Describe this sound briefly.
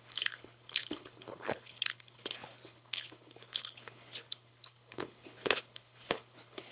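Close-miked eating of chocolate layer cake with a metal spoon: chewing, lip smacks and many irregular sharp clicks, over a steady low hum.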